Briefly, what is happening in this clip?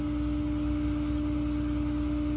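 Tow truck engine idling with a steady hum, while a ratchet tie-down strap is threaded and handled at the wheel-lift cradle, giving a few light metallic clicks.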